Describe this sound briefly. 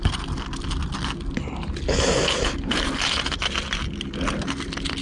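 Clicks, scrapes and crinkling rustles of hands working a crankbait's treble hook free from a largemouth bass's mouth.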